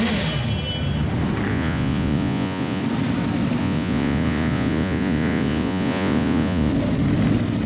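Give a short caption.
A superbike engine running and revving amid loud street traffic.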